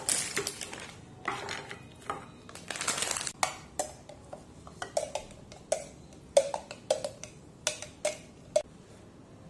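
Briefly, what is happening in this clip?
Kitchen food preparation with dishes and utensils being handled. First comes a long stretch of noisy scraping and rustling.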